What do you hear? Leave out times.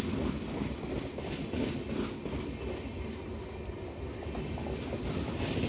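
Coaches of the Kashi Express passenger train rolling past close by: a steady, loud rumble with the repeated clickety-clack of wheel sets running over the track.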